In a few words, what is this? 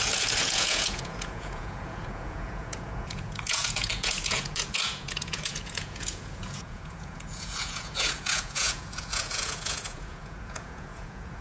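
paper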